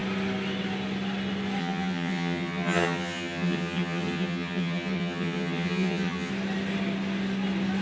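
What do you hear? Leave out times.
Walnut harvesting machine running steadily, a constant engine hum.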